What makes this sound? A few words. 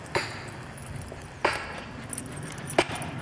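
clicks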